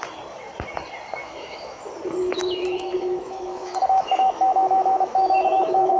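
Morse code tone from a home-made 1 W transceiver, keyed on and off in short and long beeps, starting about two and a half seconds in and getting louder. Before it there are faint bird chirps and a couple of light clicks.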